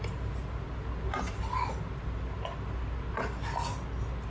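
Wooden spatula knocking and scraping against a nonstick pan while turning over cooked biryani rice, a handful of light, irregular clicks over a steady low hum.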